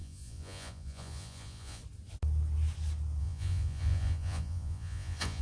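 Microfiber cloth rubbing over an old car's dashboard and steering column in faint wiping strokes. About two seconds in, the sound cuts abruptly and a steady low rumble comes in under the wiping, with one sharp click near the end.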